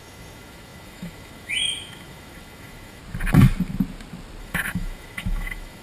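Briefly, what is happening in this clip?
Handling noise from a tablet being tapped and picked up.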